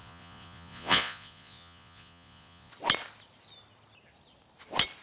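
Three golf drives: each time a driver head strikes the ball off the tee with a sharp crack, about two seconds apart.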